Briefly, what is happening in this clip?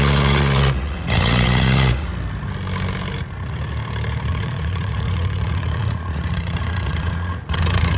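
Diesel tractor engines straining at full throttle in a tug-of-war pull, with an Eicher 557 pulling hard enough to lift its front wheels.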